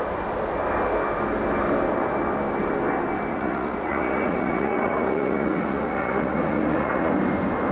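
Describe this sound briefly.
A large airplane's engines running loud.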